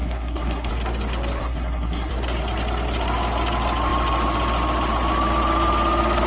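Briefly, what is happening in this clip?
Electric sewing machine stitching a seam.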